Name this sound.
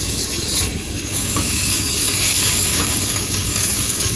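sizzling food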